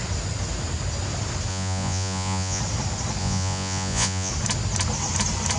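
Insects droning steadily in a high, pulsing chorus over a low background rumble. About halfway through comes a quick run of about six sharp clicks.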